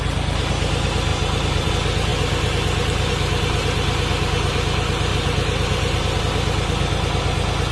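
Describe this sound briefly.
John Deere tractor engine running steadily at low speed.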